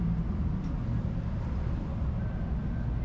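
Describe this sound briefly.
Street traffic: a steady low rumble of motor vehicles running close by.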